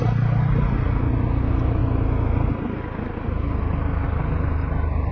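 Motorcycle engine running at road speed with wind rush, heard from the rider's seat. The engine note eases briefly about two and a half seconds in, then picks up again.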